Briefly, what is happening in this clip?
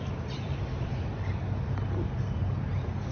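Outdoor ambience.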